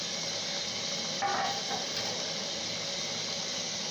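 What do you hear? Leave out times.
Pot of jollof rice boiling on the stove: a steady bubbling hiss.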